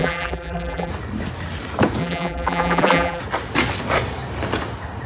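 Microfiber cloth wiped over hard plastic engine covers: faint rubbing with a few light knocks on the plastic, the loudest about two and a half seconds in.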